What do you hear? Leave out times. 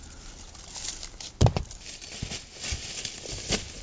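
A series of sharp knocks, about nine of them at irregular intervals.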